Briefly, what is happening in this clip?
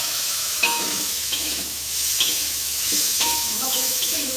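Food frying in oil in a metal wok with a steady sizzle.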